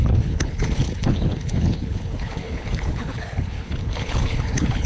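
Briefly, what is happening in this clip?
Wind buffeting the rider's camera microphone and tyre rumble as a mountain bike runs fast over a dirt forest trail, with short knocks and rattles from the bike over bumps.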